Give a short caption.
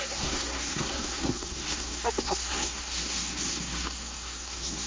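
Steak frying with a steady sizzling hiss, with brief, faint voices in the background.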